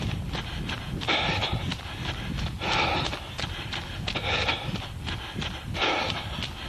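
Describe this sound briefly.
A runner's heavy breathing.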